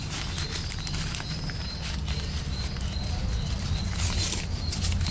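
Brown kraft-paper bulb packets rustling and crinkling as they are handled and one is pulled out and opened: short scattered crackles, busiest about four and a half seconds in, over a faint steady low hum.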